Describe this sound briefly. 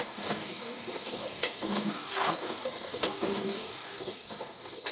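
Water trickling from a hose onto concrete.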